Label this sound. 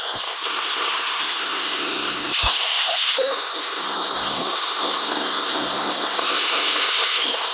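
cordless drill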